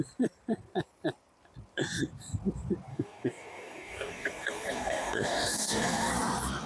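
A man laughing in short, evenly spaced bursts, followed by a car driving past close by, its tyre and engine noise swelling to a peak about five and a half seconds in and then fading.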